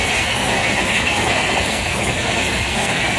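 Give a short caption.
Coaches of a superfast express passing close at speed: a loud, steady rush of wheels on rail with clicking over the rail joints.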